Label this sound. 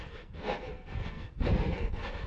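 runner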